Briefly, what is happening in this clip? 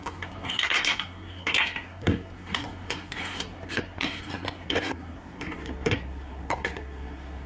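Kitchen handling sounds while a smoothie is made: scattered clinks and knocks of dishes, a glass blender jar and utensils, and liquid poured into the jar, over a steady low hum.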